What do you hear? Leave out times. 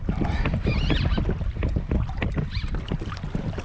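Wind buffeting the microphone and water splashing around a sea fishing kayak, with faint indistinct voices.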